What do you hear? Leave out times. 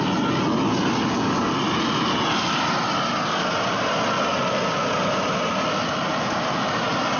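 A 400,000 BTU propane GrillGun torch blasts a steady, loud roaring jet of flame onto thick bone-in ribeye steaks.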